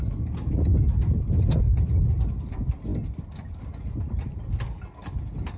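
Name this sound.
wind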